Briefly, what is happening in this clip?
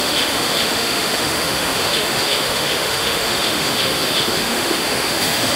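Insects chirping outdoors.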